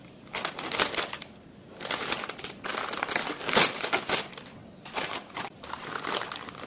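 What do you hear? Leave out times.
Plastic snack packets and cellophane toy wrappers crinkling as they are handled and opened by gloved hands, in irregular bursts.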